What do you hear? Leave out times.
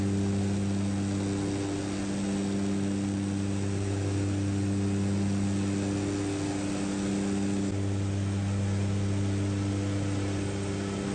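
Light aircraft's engine and propeller droning steadily, heard inside the cabin in cruise.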